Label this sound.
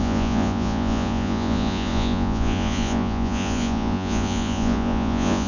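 pet brush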